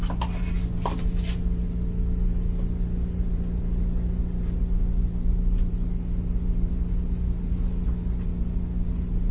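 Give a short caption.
A loudspeaker driven by a home-built OCL 150-watt power amplifier gives out a steady low-pitched drone over a deep rumble while the amp is tested, with a few faint clicks.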